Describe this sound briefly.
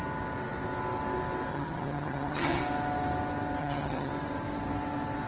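Steady hum of a powered-up SNK RB-200F gantry machining center, several steady tones over a low rumble.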